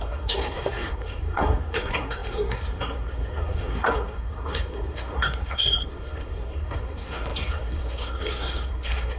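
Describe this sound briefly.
Chopsticks and a spoon clicking and clinking against bowls and dishes during a meal: scattered light taps.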